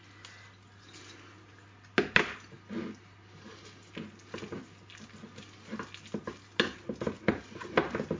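A single hard knock about two seconds in, then a spoon stirring thick lemon icing of powdered sugar and lemon juice in a bowl: wet sticky sounds with repeated clicks and scrapes of the spoon against the bowl, getting busier toward the end.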